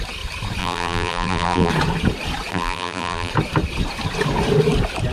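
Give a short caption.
Water sloshing and slapping against the hull of a small fishing boat in choppy sea.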